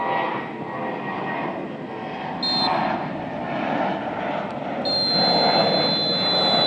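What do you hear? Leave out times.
Referee's whistle.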